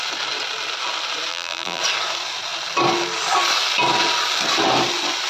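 Chopped vegetables in a tomato-chilli sauce sizzling in a metal kadai over a high gas flame. A perforated metal spatula stirs them, scraping and clinking against the pan several times in the second half.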